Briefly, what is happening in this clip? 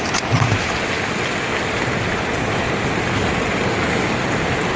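Steady hiss of wind and rain during a thunderstorm.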